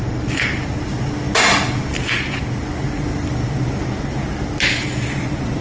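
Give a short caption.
Kitchen knife chopping a red onion on a wooden cutting board.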